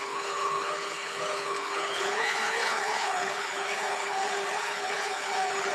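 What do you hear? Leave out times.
Karaca Mastermaid Chef Pro 1750 W stand mixer's motor running as the dough hook kneads stiff mantı dough.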